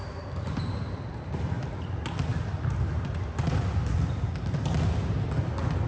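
Volleyballs being struck and passed during a warm-up: several sharp slaps of hands on the ball and balls hitting the court floor, the loudest about three seconds in, over the general din of the gym hall.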